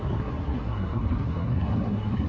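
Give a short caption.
Cabin running noise of the Sunrise Izumo sleeper train, a JR 285 series electric multiple unit, travelling at speed: a steady low rumble from the wheels and track with a faint high whine.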